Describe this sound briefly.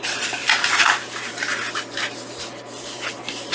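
A large rolled paper poster being unrolled and flattened by hand, the paper rustling and crackling irregularly.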